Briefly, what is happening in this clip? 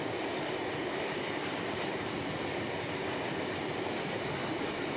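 Freight train of loaded hopper wagons rolling past at speed, the wheels clattering steadily over the rail joints.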